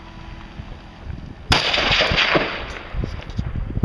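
A single rifle shot about one and a half seconds in, its echo rolling on and dying away over more than a second.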